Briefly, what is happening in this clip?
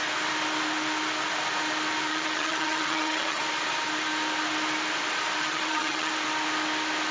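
Schindler hydraulic lift running through a ride, a steady whirring hum with a constant low tone and no breaks.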